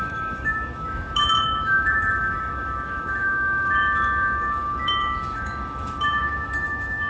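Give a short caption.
A wind chime ringing, its several pitches struck at irregular moments and overlapping as they die away.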